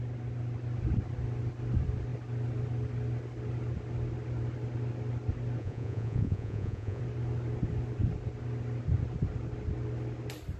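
Vintage Dominion oscillating desk fan running: a steady motor hum under the rush of the blades, with irregular low thumps. About ten seconds in it is switched off with a sharp click, and the hum dies away within half a second.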